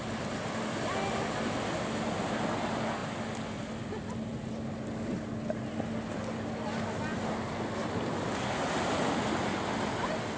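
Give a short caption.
Small waves washing onto a sandy beach.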